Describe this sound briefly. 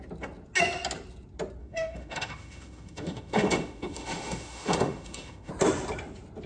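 Cut-down plastic front trim piece being test-fitted on a Ford F-150: irregular plastic knocks and clunks as it is handled and pushed into place.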